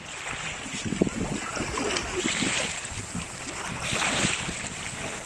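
Small waves lapping over chunks of glacial ice and pebbles at the water's edge. The wash swells and hisses twice.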